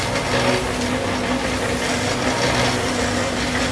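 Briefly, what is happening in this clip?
A machine running steadily with a constant hum and a low rumble beneath, its pitch unchanging.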